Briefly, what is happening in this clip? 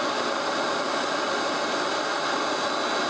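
MAP-gas torch flame hissing at full blast, together with a cordless drill holding a steel brake cable under tension while the torch heats it so the strands won't fray when cut.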